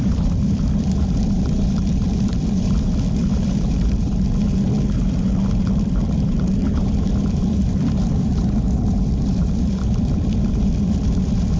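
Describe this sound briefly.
Steady low noise of travel along a crushed-gravel trail: wind on the moving camera's microphone mixed with tyres rolling on the gravel, played back at double speed.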